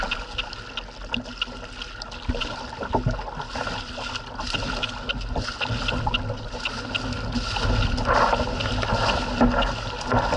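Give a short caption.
Double-bladed paddle dipping and splashing as a sit-on-top fishing kayak is paddled on choppy sea.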